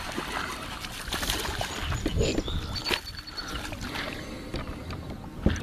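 Water splashing and sloshing at the side of a kayak as a small bass hooked on a hollow-body frog is brought alongside and grabbed by hand, with several short sharp knocks.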